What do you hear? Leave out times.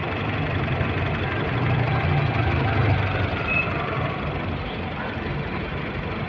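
Honda City's i-VTEC four-cylinder petrol engine idling steadily with the hood open, under a steady rushing noise.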